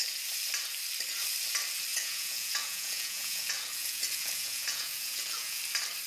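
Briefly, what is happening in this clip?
Chopped onions and curry leaves sizzling in hot oil in a metal kadhai, with a metal ladle scraping and clicking against the pan as they are stirred.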